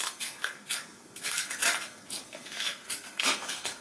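Small yellow scissors cutting open a book's packaging wrapper: a run of irregular snips, the loudest about three and a half seconds in.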